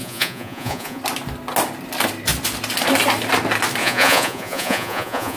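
Gift-wrapping paper being torn and crinkled by hand as a small present is unwrapped: an irregular run of sharp crackles and rips. A faint steady low hum runs beneath.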